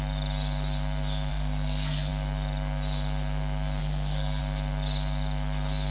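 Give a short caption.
Steady electrical mains hum with a ladder of buzzing overtones, over faint, scattered high chirps from small creatures at dusk.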